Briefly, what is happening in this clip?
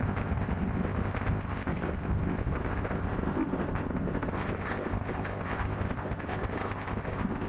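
Steady wind noise buffeting the microphone in a moving vehicle, over a constant low rumble of the vehicle on the road.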